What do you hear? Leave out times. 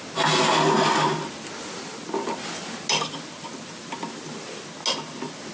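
Scattered light clicks and taps of a small steel blade touching a rosewood bead spindle inlaid with silver wire, worked by hand.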